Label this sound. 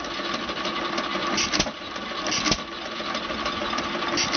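hit-and-miss engine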